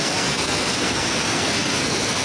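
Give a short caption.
Steady, unbroken rush of fast-flowing river water.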